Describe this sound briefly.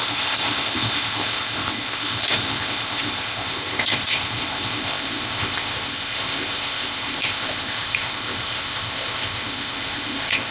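Spiral of churro dough deep-frying in hot oil, a steady bubbling sizzle with a sharp tick now and then.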